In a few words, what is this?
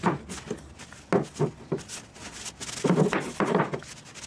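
sander, paper towel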